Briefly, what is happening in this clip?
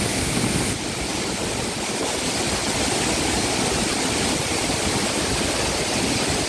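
Muddy floodwater pouring over a waterfall in a flash flood: a loud, steady roar of rushing water.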